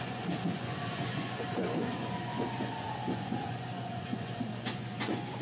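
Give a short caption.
Toden Arakawa Line streetcar running on its rails, heard from the cab, with irregular sharp clacks and knocks from the wheels and track.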